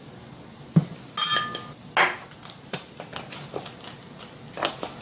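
Metal measuring cup knocking against a stainless steel mixing bowl while chickpea flour is tipped in: a dull knock about a second in, then two ringing metallic clinks, followed by a few lighter taps.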